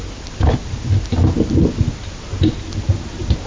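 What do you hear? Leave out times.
Toy monster trucks being pushed, picked up and set down on a play board.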